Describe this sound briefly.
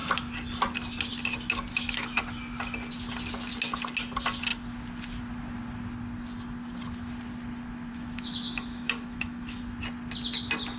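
Small metal clicks and ticks as a screwdriver drives the screws fastening a plate onto a generator's carburetor.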